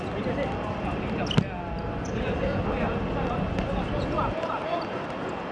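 A football being kicked and bouncing on a hard outdoor court, the loudest a single sharp thud about one and a half seconds in, with players' shouts over a steady background din.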